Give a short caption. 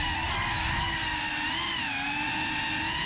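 Brushless motors and propellers of a GEPRC FPV quadcopter whining, heard close up from the onboard GoPro, the pitch wavering up and down as the throttle changes.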